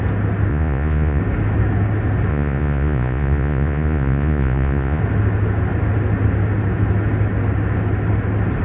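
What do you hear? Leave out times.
Panasonic top-loading washing machine's tub spinning at speed in its spin cycle.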